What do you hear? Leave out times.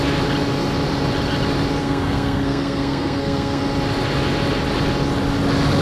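Electric RC airplane in flight heard from its onboard camera: the brushless motor (NTM 4248, 650 kV) and 11x8 propeller make a steady hum under heavy wind rush over the microphone.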